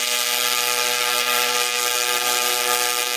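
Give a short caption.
AC TIG welding arc on aluminum, with the HTP InverTIG 221 set to 125 Hz AC frequency, giving a steady, harsh electrical buzz.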